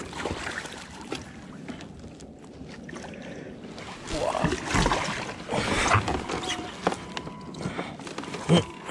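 A hooked bass being brought to the boat and landed: irregular splashing and handling noises, louder in the second half, with one sharp loud sound near the end.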